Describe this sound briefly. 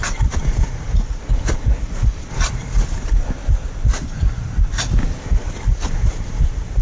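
Steady low thudding and rumble close on the microphone.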